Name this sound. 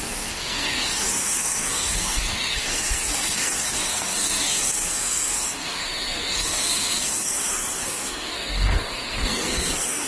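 insects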